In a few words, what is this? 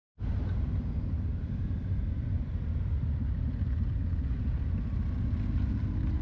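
motorcycle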